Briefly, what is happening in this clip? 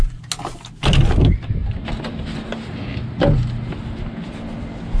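A door being opened and handled: a series of clicks and knocks.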